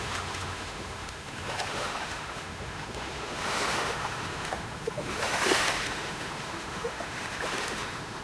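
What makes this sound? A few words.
waves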